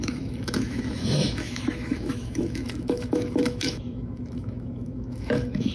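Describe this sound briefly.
Wet, squishy clicking of fingers mashing milk-soaked kibble into puppy mush in a stainless steel puppy feeding pan.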